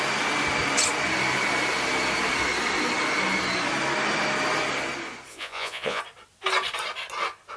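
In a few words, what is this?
vacuum cleaner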